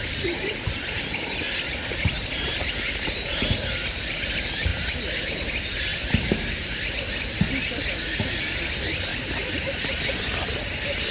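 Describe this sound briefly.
Steady high-pitched chorus of insects, with faint scattered light taps and clicks now and then.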